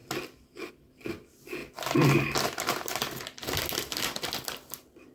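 Plastic chip bag crinkling as it is handled and lifted: a few light scattered crackles at first, then a dense stretch of crinkling in the second half that stops shortly before the end.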